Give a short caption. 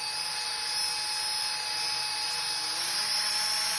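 Snaptain SP-510 quadcopter's motors and propellers spinning on the ground with a steady whine.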